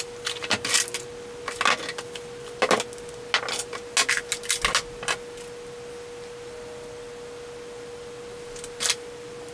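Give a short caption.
Small items (cell phones, remotes, jewelry) clinking and clattering as they are lifted by hand out of a metal tin and set down on a table, in irregular bursts of sharp knocks.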